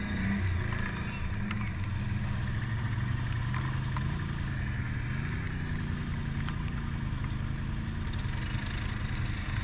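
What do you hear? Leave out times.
ATV engine running as the quad is ridden slowly over a rough forest trail.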